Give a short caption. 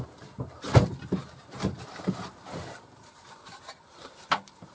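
Firewood and kindling being handled and laid into a small metal wood stove. Irregular sharp wooden knocks and clunks, several of them single, between longer stretches of rustling and scraping.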